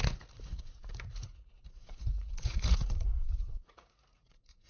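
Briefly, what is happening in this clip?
Paper and cardboard IKEA furniture packaging being crushed.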